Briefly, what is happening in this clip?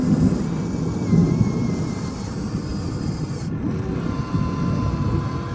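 Huina radio-controlled excavator working, its electric motors and gearing running as the boom and bucket move through soil.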